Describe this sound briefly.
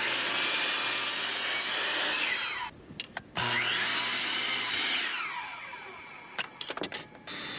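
Electric sliding compound miter saw cutting through a 2x2 wooden board.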